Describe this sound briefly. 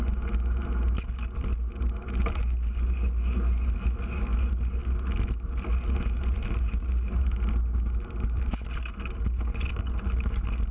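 Mountain bike riding fast down a dirt trail, heard from a camera on the moving rider: heavy wind rumble on the microphone, with the rattle and many sharp knocks of the bike over the rough ground.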